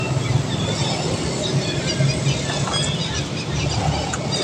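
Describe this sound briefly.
Outdoor background sound: faint scattered bird chirps over a steady low hum.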